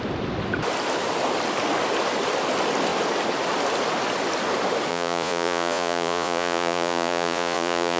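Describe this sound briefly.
Fast-flowing creek water rushing over rocks and riffles, a steady even rush.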